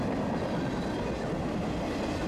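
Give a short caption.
Freight cars of a CSX mixed freight train rolling past, a loud steady rumble of steel wheels on rail.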